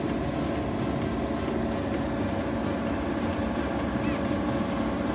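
Sumitomo SC1000-2 crawler crane's diesel engine running steadily at idle.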